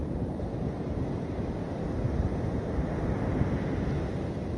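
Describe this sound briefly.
Steady rush of sea surf on the beach mixed with wind blowing on the microphone.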